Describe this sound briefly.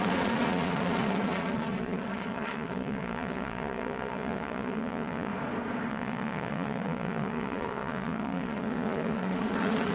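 RAF Eurofighter Typhoon's twin jet engines in a display flypast, a continuous loud jet roar.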